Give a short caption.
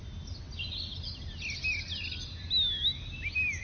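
Several small songbirds singing and chirping, with overlapping quick whistles and rapid trills, over a steady low hum.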